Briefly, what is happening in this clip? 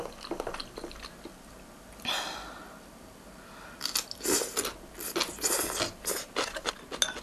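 Close-up biting and crunchy chewing of a kimchi side dish.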